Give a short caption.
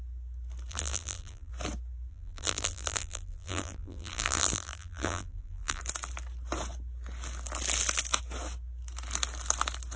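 Clear jiggly slime being kneaded, pressed and squeezed by hand, giving an irregular run of short wet clicks and crackles as it is pulled apart and squashed. A steady low hum runs underneath.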